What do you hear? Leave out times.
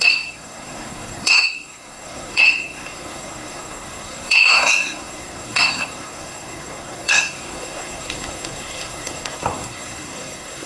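A metal spoon striking and scraping a ceramic plate.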